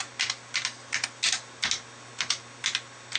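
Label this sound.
computer speaker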